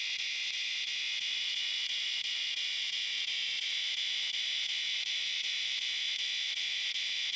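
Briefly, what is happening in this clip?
Dog day cicada singing close up.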